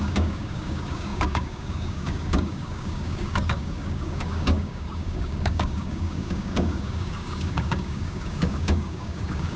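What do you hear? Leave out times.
Miniature railway train running along its narrow-gauge track: a steady low rumble with frequent irregular clicks and clacks of the wheels on the rails.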